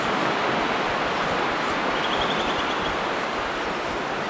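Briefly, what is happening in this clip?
Steady wash of surf on a beach, an even rushing noise with no breaks.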